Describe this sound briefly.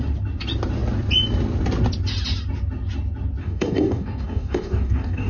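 Small caged finches.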